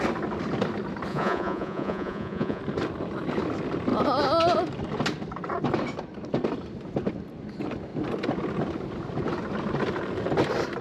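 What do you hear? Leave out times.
Alpine coaster sled running fast down its steel rail track: a continuous rumble and rattle of the wheels on the rails, mixed with wind noise.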